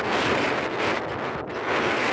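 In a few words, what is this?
wind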